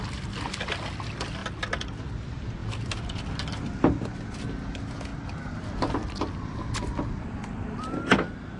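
A small bluefish being reeled alongside a boat and landed: scattered sharp clicks, splashes and knocks over a steady wash of wind and water noise, with the two loudest thumps about four seconds in and near the end.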